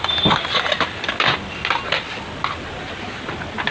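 Twisted latex modelling balloons of a balloon dog being handled and turned, giving a few soft, scattered squeaks and clicks. The loudest comes about one and a half seconds in.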